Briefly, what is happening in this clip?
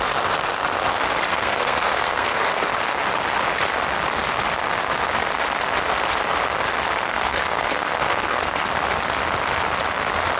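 Heavy rain falling steadily on an umbrella overhead: an even, dense hiss with scattered drop ticks.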